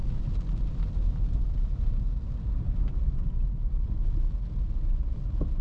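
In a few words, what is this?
car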